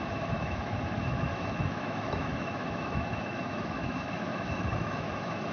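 Steady background hum with a faint, constant high-pitched whine, and a few faint handling sounds between about three and a half and five seconds in.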